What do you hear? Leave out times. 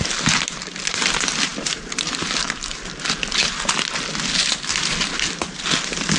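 Footsteps through leaf litter and twigs on a bush floor, with branches and ferns brushing and scraping against clothing and a backpack.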